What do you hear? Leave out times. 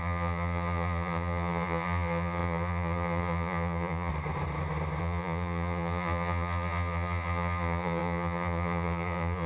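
Blade 350 QX quadcopter's motors and propellers whirring steadily at flight power, heard close-up from the camera mounted on the drone.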